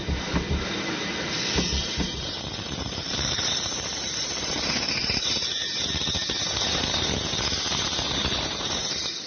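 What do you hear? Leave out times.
Pégas fine-cut band saw running and slicing a thin piece off a block of wood.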